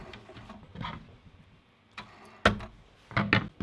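Soft rustling of fabric being handled, then a sharp click about two and a half seconds in and two quicker knocks shortly after.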